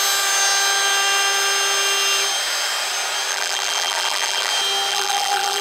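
DeWalt cordless compact router with a roundover bit running at speed, a steady high whine, rounding over pine. The whine changes about halfway through, and a steady whine comes back near the end.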